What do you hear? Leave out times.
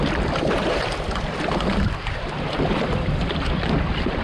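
Canoe paddled across a river: water washing against the hull and the wooden paddle dipping and splashing, with wind buffeting the microphone.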